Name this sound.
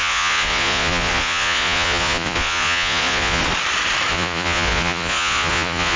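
angle grinder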